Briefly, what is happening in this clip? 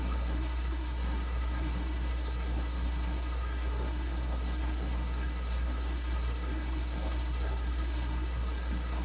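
Steady electrical mains hum on the audio feed, a low buzz with a row of even overtones and faint hiss, unchanging throughout.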